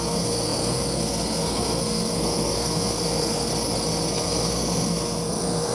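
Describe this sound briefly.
CNC router spindle running with a steady high-pitched whine while a thin end mill cuts through a plastic pickguard sheet, over a constant hiss of cutting.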